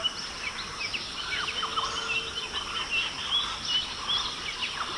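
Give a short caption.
Birds chirping faintly.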